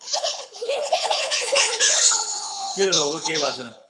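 A toddler's high-pitched vocalising that becomes one long falling wail, the start of crying after being grabbed by an older child. About three seconds in, a lower, rough voice falls in pitch.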